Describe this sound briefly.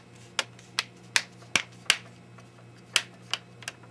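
The plastic screen bezel of an HP Chromebook 14 snapping onto the display lid as it is pressed home around the edges.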